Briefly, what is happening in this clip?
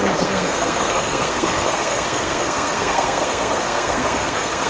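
Creek water rushing steadily over a shallow, rippling stretch.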